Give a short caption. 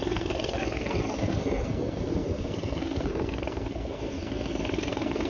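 A steady, continuous engine drone from the rescue craft.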